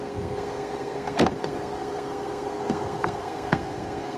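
A plastic jet-ski side panel clicking and knocking as it is handled and fitted into its tabs: a few sharp clicks, the loudest about one and a half seconds in, over a steady background hum.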